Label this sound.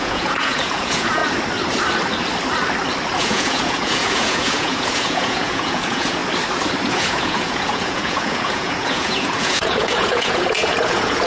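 stream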